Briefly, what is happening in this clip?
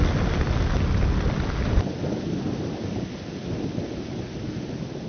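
Steady crackling hiss of falling water over a deep rumble.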